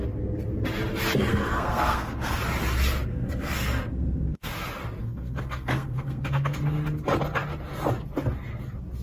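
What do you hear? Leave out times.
Cardboard shipping box being opened by hand.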